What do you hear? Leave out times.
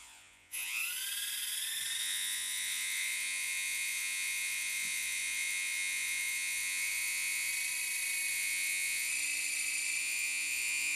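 Mini servos give a series of short whirring buzzes as they move the model plane's control surfaces.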